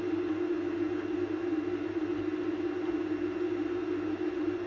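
Steady mechanical drone of a small motor running, an even hum that does not change.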